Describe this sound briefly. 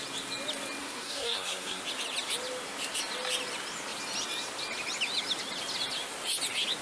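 Small songbirds calling over a steady outdoor hiss.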